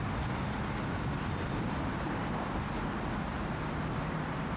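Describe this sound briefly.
Steady outdoor rumble of wind buffeting the microphone, mixed with street traffic noise.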